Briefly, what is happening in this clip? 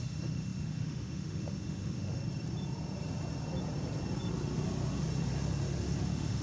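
A steady low rumble with no break, with faint high steady tones above it.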